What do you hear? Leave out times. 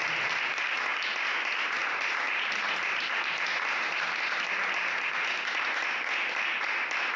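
A seated audience applauding steadily.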